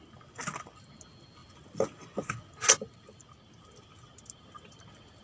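A few scattered clicks and knocks as a freshly caught fish is handled and unhooked in a small boat, the sharpest about two and a half seconds in, over a faint steady high-pitched tone.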